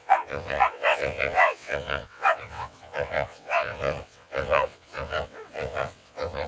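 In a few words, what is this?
pig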